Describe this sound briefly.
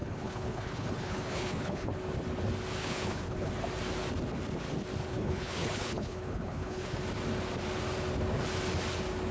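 Wind buffeting the microphone and choppy water splashing around a small boat under way. Underneath is a steady motor hum with an unchanging tone.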